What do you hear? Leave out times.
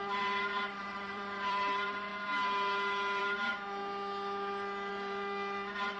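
4-axis CNC wood router with several spindles: a steady spindle whine with an even hum beneath, while the bit cuts into a square wooden blank. The cutting noise comes and goes, with short sharp scrapes as the bit bites into the wood.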